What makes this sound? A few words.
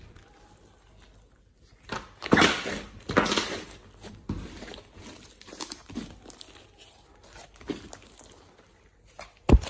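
slime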